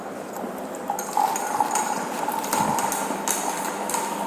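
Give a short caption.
Glass stirring rod clinking repeatedly and irregularly against the inside of a glass beaker while stirring aluminium sulfate and potassium sulfate into hot water to dissolve them.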